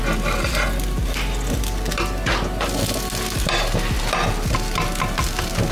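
Sago-and-potato pancakes sizzling on a flat griddle while a metal spatula scrapes and taps against the pan to turn them. There are several sharp clicks and scrapes through the second half.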